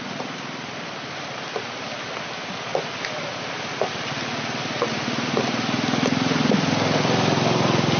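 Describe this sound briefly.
Steady outdoor hiss that slowly grows louder.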